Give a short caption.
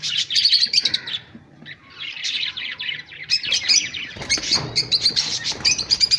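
Several caged rosy-faced lovebirds chirping and chattering: rapid, overlapping high-pitched chirps that run almost without a break.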